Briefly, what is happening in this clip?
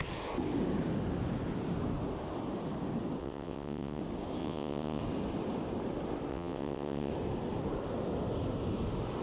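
Atlantic surf breaking and washing over granite rocks close by, with wind buffeting the microphone.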